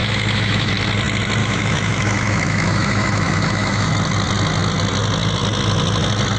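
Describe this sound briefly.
Powertrac Euro 50 tractor's diesel engine running steadily under load while it drives a Jagatjit straw reaper through its PTO shaft, a loud, even low drone.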